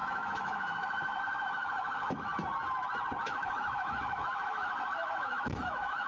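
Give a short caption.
Police car sirens sounding together: one in a fast, repeating up-and-down yelp, with a slower rising-and-falling wail over it. A few dull thumps come through underneath.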